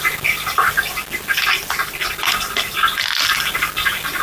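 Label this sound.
slime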